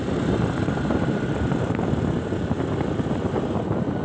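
Motorcycle engine running steadily as the bike cruises along a paved road.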